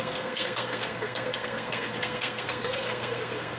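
Typing on a computer keyboard: a quick, irregular run of key clicks as a short line of text is entered.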